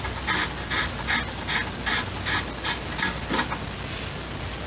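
Wrench turning a rusty 11 mm brake line fitting loose, metal on metal: a run of short scraping clicks about two or three a second, with one sharper click a little after three seconds, then it stops.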